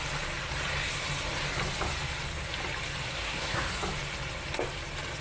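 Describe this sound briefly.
Quail pieces frying with tomatoes and spices in hot oil in a wok, a steady sizzle, while a spatula stirs them, tapping the pan with a few sharp clicks.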